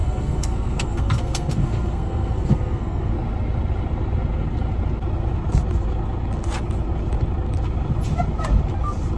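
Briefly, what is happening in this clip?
Semi truck's diesel engine running with a steady low rumble, heard from inside the cab.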